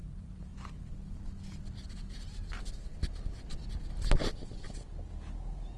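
Camera handling noise: scattered rustles and light knocks, then one sharp, loud knock about four seconds in as the camera is set down on a wooden table.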